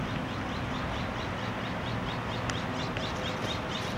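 Small birds chirping: many short, quick high calls, thickest near the end, over a steady background hiss.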